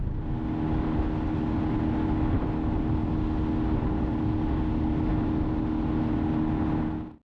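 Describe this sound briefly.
Yamaha outboard motor on a small boat, running at low speed with a low steady hum.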